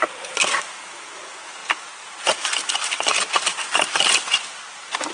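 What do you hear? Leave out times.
Dry dead sticks and branches knocking and clattering against each other as they are picked up and stacked by hand, with rustling of twigs and dry grass between the irregular sharp knocks.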